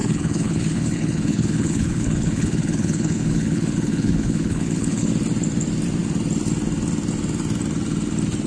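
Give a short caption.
A small engine running steadily throughout.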